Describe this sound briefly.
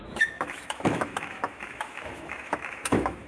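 Table tennis rally.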